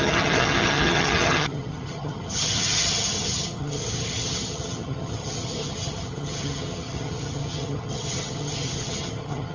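Handheld gas torch flame running steadily, cut off suddenly about a second in. It is followed by a rag wiping the hot, freshly soldered copper-to-brass joint: a hiss with a series of short brushing strokes.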